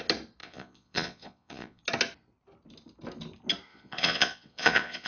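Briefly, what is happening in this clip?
Wrench tightening the steel bracket bolts of a lawn-mower striping-roller kit: a string of irregular metal clicks and clinks.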